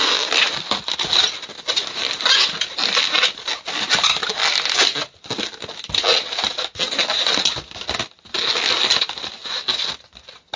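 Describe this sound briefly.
Inflated latex modelling balloons rubbing against each other and against the hands as they are twisted and pressed into place, in long rustling bursts with short pauses.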